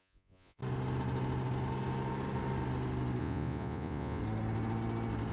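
A Yamaha snowmobile engine idling steadily while it warms up. It comes in abruptly about half a second in, after a faint quiet moment.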